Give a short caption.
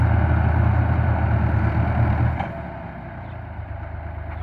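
Al-Ghazi farm tractor's diesel engine running steadily under load while it drives a rotavator through a field.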